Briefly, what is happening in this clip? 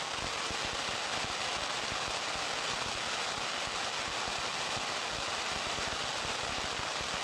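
Castillo, a Mexican fireworks tower, burning: a dense, steady crackle and hiss of sparks, thick with many small sharp pops.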